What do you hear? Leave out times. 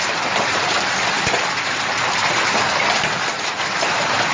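Hailstorm: a dense, steady clatter of hailstones falling on ground and plants, with a deep rumble underneath.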